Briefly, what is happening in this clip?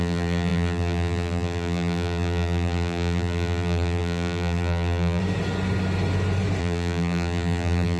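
Rice combine harvester running steadily while cutting standing rice: its engine and machinery give a loud, even drone with a constant low hum.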